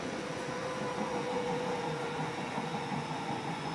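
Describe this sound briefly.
Unrenovated Odakyu 8000 series field-chopper electric train running, heard from inside the car: steady rumble with a whine that slowly falls in pitch.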